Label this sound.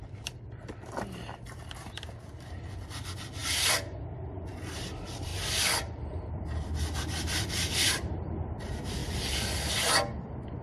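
trowel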